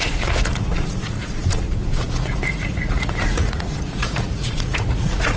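Scattered soft rustles and small clicks of papers being handled and pages turned at a meeting table, over a steady low hum in the room.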